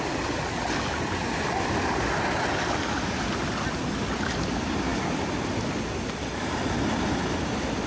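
Small ocean waves washing up and running back on a sandy beach: a steady surf wash that swells a little as each wave comes in.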